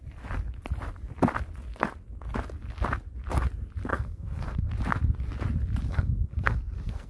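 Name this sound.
footsteps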